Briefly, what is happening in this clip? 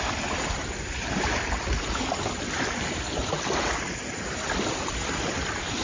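Wind buffeting the microphone, with small waves lapping and splashing in shallow water.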